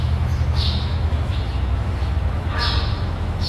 In the gazebo, Construction, Birds singing
Zoom H2n MS +XY